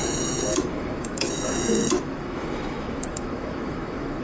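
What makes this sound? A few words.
conveyor motor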